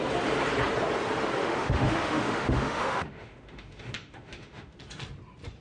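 Large cardboard furniture box being pushed across the floor: a steady scraping that stops abruptly about three seconds in. Quieter clicks and rustles follow as the box is opened.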